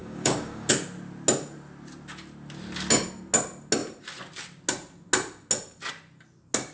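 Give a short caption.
Hammer chipping a concrete floor, striking a pointed tool held against the cement with sharp blows in quick runs of two to four and short pauses between. The floor is being roughened so the tile adhesive will grip.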